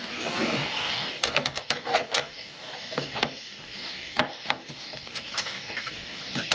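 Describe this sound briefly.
Hand tools working on metal parts: irregular clicks, clanks and knocks, some in quick runs.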